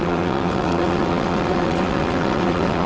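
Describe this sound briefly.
A large engine running steadily at an even pitch: a constant low drone.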